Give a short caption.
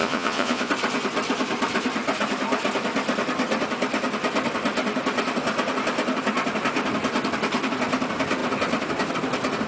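Steam road locomotive running along a paved road.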